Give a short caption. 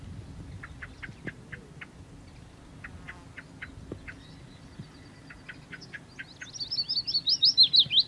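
Willow warbler singing: two phrases of sweet notes that run down the scale.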